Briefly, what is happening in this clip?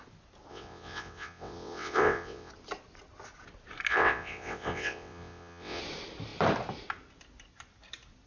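Irregular plastic clicks, knocks and thunks of hands working on a supercharged Audi 3.0T V6, unclipping and pulling its ignition coil packs to get at the spark plugs.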